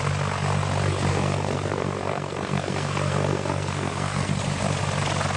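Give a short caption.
CH-53 heavy-lift helicopter flying in close.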